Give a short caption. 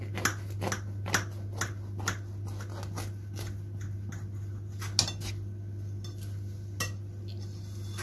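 Knife cutting through the baked crust of a cabbage pie on a plate.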